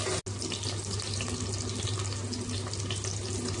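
Sliced onions and green chillies sizzling in hot oil, a steady crackling hiss, broken once by a brief dropout about half a second in.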